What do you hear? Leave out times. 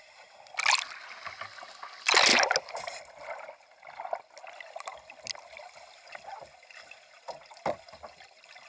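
Water sloshing and bubbling around a capsized kayak, heard from under the surface.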